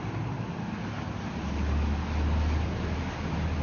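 Khlong Saen Saep passenger boat's diesel engine running with a low rumble that grows louder about one and a half seconds in, over the rushing of its propeller churning the canal water.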